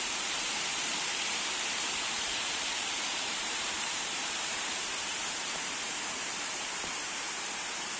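Heavy rain pouring steadily onto bamboo and dense leafy trees: an even, unbroken hiss.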